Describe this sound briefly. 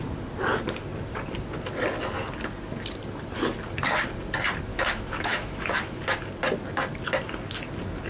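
A person chewing a mouthful of rice and pork cutlet close to the microphone.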